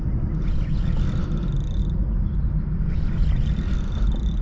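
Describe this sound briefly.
Spinning reel being cranked in short bursts while a hooked striped bass is brought in, each burst a rattling whir with a thin high whine, over a steady low wind rumble on the microphone.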